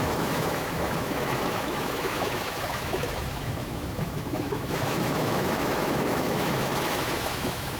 Jiayo, Ponso no Tao - Hiding in the rocks
Hiding in the rocks, In the beach, Sound of the waves
Zoom H2n MS +XY